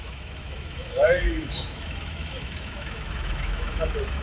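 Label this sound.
vehicle horn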